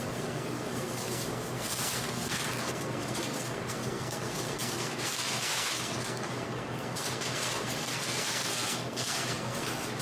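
A spatula scooping and spreading whipped cream onto a waffle held in a plastic sheet: soft scraping and plastic crinkling in short bursts, the loudest a little past the middle, over a steady low hum.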